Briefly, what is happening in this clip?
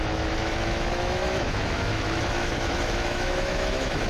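Onboard sound of an S5000 race car's 5-litre V8 at racing speed: the engine note climbs as it accelerates through the gears, drops sharply at each upshift, and falls away under braking and downshifting into corners, repeating several times. Wind and tyre noise run underneath.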